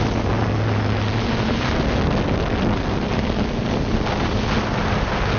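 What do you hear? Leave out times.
3DR Solo quadcopter's electric motors and propellers humming steadily, heard from on board the drone and mixed with wind noise on the microphone.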